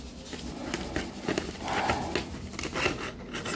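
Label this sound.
food handling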